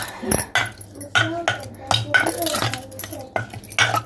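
A steel ladle knocking and scraping against the inside of a metal pressure cooker while stirring chickpea ragda, a run of irregular clinks.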